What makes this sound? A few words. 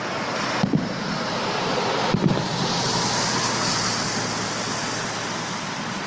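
fireworks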